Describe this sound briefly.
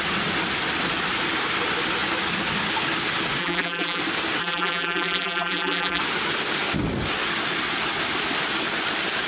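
Heavy rain falling steadily, a dense, even hiss.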